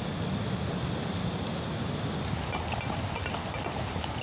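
Campfire burning with a steady low rush. From about two and a half seconds in, hot water pours from a kettle into a metal mug while a fork stirs the soup, clinking against the mug about ten times.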